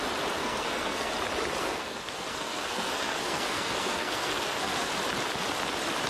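Heavy rain pouring onto a flowing river, a steady dense hiss of rain hitting the water mixed with the running current.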